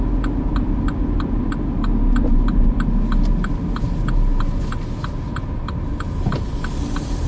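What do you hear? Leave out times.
Mini Clubman driving in town, heard from inside the cabin: low engine and road rumble whose engine note rises and falls as the car speeds up and slows.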